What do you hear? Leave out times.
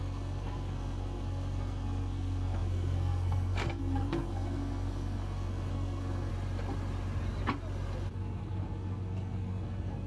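JCB 3DX backhoe loader's diesel engine running steadily.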